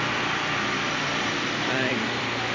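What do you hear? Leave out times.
Steady street ambience.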